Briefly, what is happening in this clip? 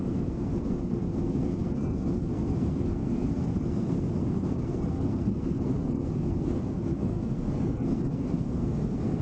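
Brooks Falls' whitewater rushing: a loud, steady, low roar of falling water that does not change.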